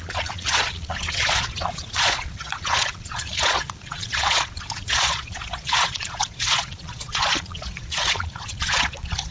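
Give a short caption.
Hands scooping and sloshing through shallow muddy water.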